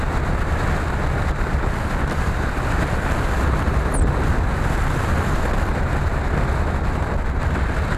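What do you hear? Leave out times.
A car driving along a road: a steady low rumble of engine and tyre noise.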